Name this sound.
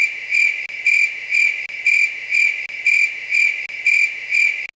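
insect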